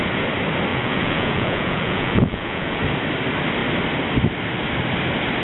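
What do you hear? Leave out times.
Strong storm wind from the remnants of Hurricane Irene, gusting through trees and buffeting the microphone, mixed with rain, as a steady rushing noise.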